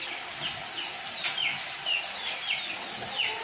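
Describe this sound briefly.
Birds chirping.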